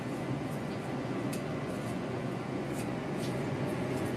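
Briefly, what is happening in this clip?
Steady kitchen hum and hiss.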